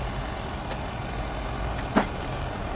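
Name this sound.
metal tapping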